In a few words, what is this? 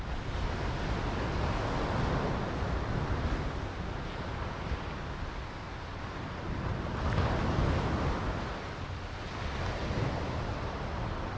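surf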